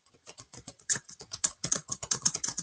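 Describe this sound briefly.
Typing on a computer keyboard.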